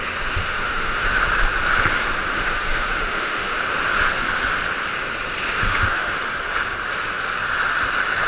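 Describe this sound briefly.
Whitewater rapids rushing around a kayak at close range, with irregular splashes as the boat runs through the waves.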